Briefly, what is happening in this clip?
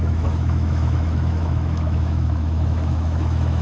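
Motorboat engine running at a steady speed, a constant low hum with water noise underneath.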